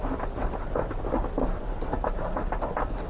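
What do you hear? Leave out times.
Screwdriver turning screws to fasten a cargo shade retaining clip.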